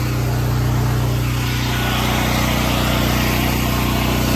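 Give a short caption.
Small pull-start gasoline engine of a direct-drive pressure washer running steadily, set to full throttle, while the wand sprays water.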